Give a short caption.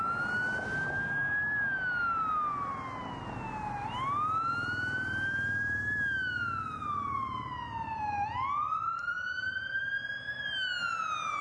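A fire engine's Federal Signal Q mechanical siren spins up briefly.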